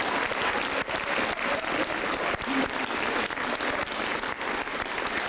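Theatre audience applauding, many hands clapping at once, easing off slightly near the end.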